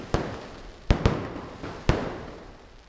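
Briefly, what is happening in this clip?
Mascletà firecrackers going off: sharp bangs, singly and in short clusters with uneven gaps between them.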